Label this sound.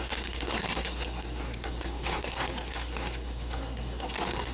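packaging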